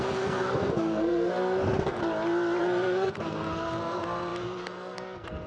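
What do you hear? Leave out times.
Porsche 911 rally car's flat-six engine revving hard as the car accelerates away on a rally stage, with a couple of quick gear changes.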